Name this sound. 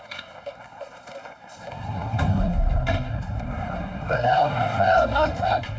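UTV engine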